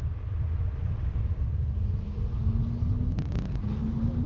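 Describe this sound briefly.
Loud low wind and road rumble on the microphone of a moving electric scooter.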